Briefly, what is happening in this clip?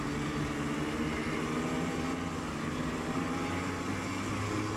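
Snowmobile engine running under way, heard from the rider's seat, its pitch dipping and rising a few times.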